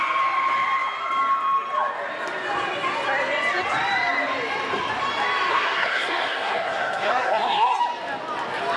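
A crowd of young voices shouting and cheering together, many at once, with several long held high calls near the start and again near the end.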